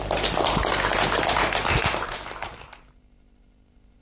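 Audience applauding, a dense patter of claps that fades out about three seconds in.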